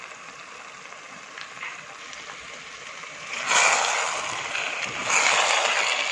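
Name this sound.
sizzling stew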